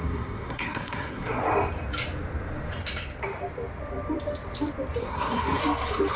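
Sharp clinks of a cup and spoon, then liquid being poured and stirred, as instant coffee is made.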